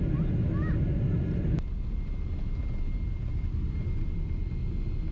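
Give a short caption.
Jet airliner engines and airflow heard from inside the cabin on the descent: a loud, steady low rumble.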